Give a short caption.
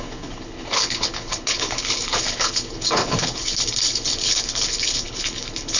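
Cellophane wrapper on a trading-card pack crinkling as it is handled and torn open, with several sharp knocks and taps from the pack being handled.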